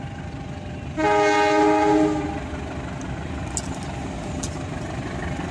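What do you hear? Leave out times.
CC 201 diesel-electric locomotive approaching with a container freight train, its rumble growing steadily louder as it nears.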